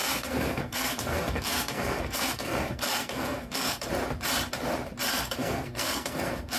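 Tupperware pull-cord chopper worked fast by hand, its blades whirring and rasping through a strawberry ice-cream mixture in quick repeated strokes, about four a second. The strokes start abruptly.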